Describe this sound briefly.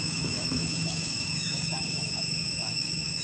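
A steady, high-pitched insect chorus, with a few short chirps over it and a low steady hum underneath.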